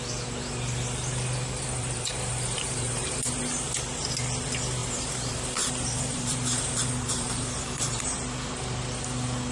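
Scattered small clicks and light taps of camp cookware being handled, about eight in all, over a faint steady low hum.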